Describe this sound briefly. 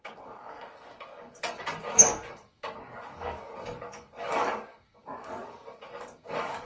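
Lat pulldown machine worked through repeated reps.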